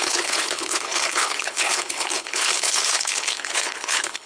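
Clear plastic bag crinkling and crackling as it is handled and opened to take out a plastic model-airplane fuel tank. The crackling is dense and irregular and thins out near the end.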